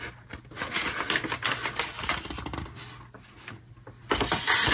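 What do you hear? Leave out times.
Coloring book pages being turned by hand: paper rustling and flapping in two bouts, with a few light taps.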